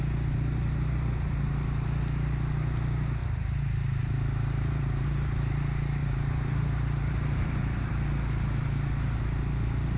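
KRY 200 dirt bike engine running at a steady pitch as the bike rides through floodwater, with water splashing off the front wheel.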